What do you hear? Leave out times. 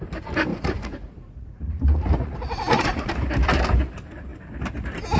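Goat bleating.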